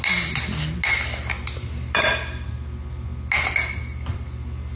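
A metal spoon tapping and clinking against a glass spice jar while garlic salt is shaken out over a glass mixing bowl: about five sharp clinks with a brief glassy ring, the last two close together.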